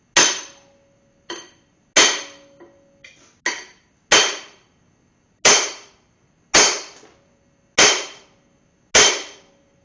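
A two-and-a-half-pound sledgehammer strikes a metal bar held against a corroded, stuck piston, driving it out of a Mopar 400 engine block. There are about eight hard, ringing metal blows, roughly one to one and a half seconds apart, with a few lighter taps between the early ones.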